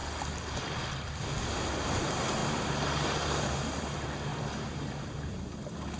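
Small waves breaking and washing up the sand at the water's edge. The surf swells to its loudest about two and a half seconds in, then eases off, with a steady low rumble of wind on the microphone underneath.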